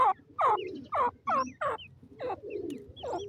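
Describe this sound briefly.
Grey francolins calling.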